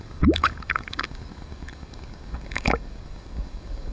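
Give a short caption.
Water sloshing and splashing against a GoPro camera held half-submerged at the surface, muffled through its waterproof housing.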